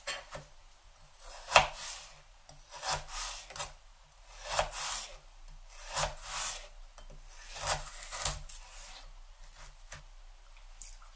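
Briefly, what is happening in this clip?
Kitchen knife slicing raw carrot on a plastic cutting board, each stroke cutting through and knocking on the board.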